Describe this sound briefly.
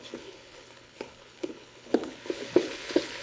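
Wooden spoon knocking and scraping against the Ninja Foodi's inner cooking pot as ground beef and onion are broken up and stirred, over the sizzle of the meat sautéing in its own fat.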